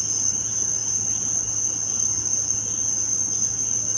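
Night insects trilling in a steady, unbroken high-pitched chorus.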